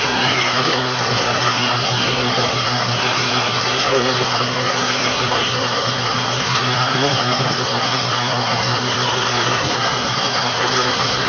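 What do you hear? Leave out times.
Tap water running steadily from a sink faucet onto a hand-held mesh strainer, with a steady low hum underneath.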